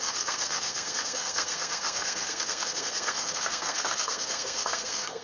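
Clothes iron sliding over a sheet of paper on a table: a steady rubbing hiss with a fine even pulse, cutting off abruptly near the end.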